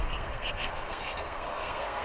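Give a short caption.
Zitting cisticola calling.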